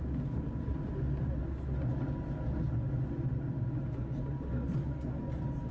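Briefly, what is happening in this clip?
Tram running along city track, heard from inside the car.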